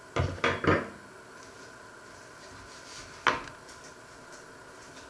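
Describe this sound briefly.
Metal kitchen tongs clinking against a metal baking tray and a china plate as potato croquettes are lifted off one at a time.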